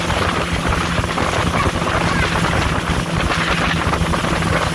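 Motorboat engine running steadily with the boat under way, a constant low hum under wind noise buffeting the microphone.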